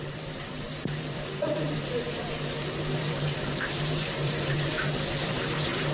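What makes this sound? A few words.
tap water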